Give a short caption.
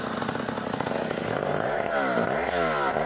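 A Chinese-made STIHL-branded two-stroke chainsaw ripping a log of ulin ironwood lengthwise.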